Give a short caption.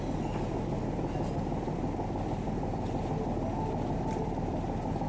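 An engine idling steadily, a low rumble, with a few faint ticks and clicks over it.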